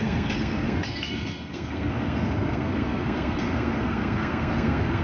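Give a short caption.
Freight cars of a long mixed freight train rolling past at close range: a steady, loud rumble of steel wheels on rail, with scattered clicks and clacks as the wheel sets pass over the rail joints and crossing.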